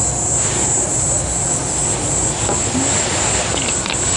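Makgeolli glugging as it is poured from a plastic bottle into a glass mug, over a steady high chirring of insects. A few light clicks come near the end.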